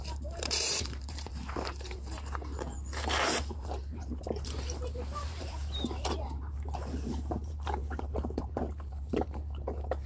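A horse eating feed from a rubber feed bowl: steady, close chewing and crunching. Two louder rustling bursts, about half a second in and about three seconds in, come from its horse rug being handled and pulled off.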